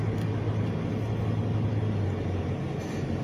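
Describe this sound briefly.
Steady rumble of motor vehicle engines and traffic.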